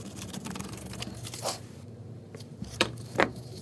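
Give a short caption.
Paper and craft materials handled on a wooden desk: faint scraping and rustling with scattered sharp clicks and taps.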